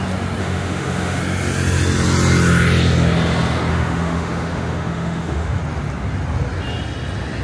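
A motor vehicle passing by: a low engine hum and road noise that swell to their loudest about two and a half seconds in, then fade away.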